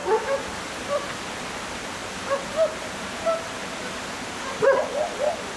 sound of water streams, Dogs barking
Zoom H4n +Rode NT4